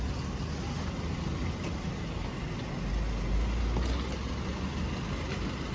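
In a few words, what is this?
van engine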